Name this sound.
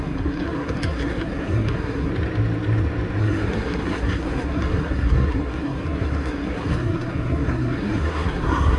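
rain and wind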